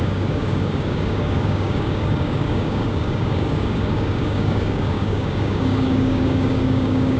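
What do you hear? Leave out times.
Interior sound of a Mercedes-Benz E 300 estate (S213) with its turbocharged four-cylinder, cruising at about 185–190 km/h: steady engine drone under tyre and wind noise.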